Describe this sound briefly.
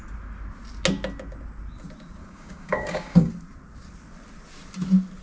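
Sharp metal clanks, knocks and scraping as the clutch unit of a Deutz DX90 tractor is worked loose and lifted off the flywheel by hand.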